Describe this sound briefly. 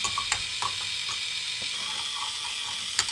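K'nex ball machine running: its lifts clatter and ratchet steadily while plastic balls roll and click along the tracks.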